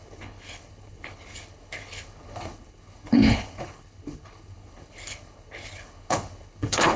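Knife cutting soft risen yeast dough on a countertop: faint scraping and light taps, with two louder thumps, about three and a half seconds in and near the end, as pieces are handled and set down.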